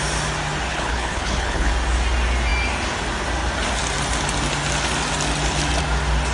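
Small automatic granule packing machine running: a steady motor hum with faint clicks every couple of seconds as the jaws seal and cut sachets.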